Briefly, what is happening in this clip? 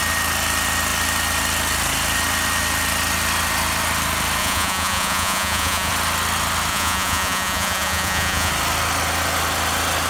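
ANATA AG-6500EA 5 kW gasoline generator running at a steady, constant speed with an even engine hum.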